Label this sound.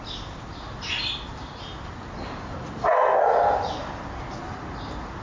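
dog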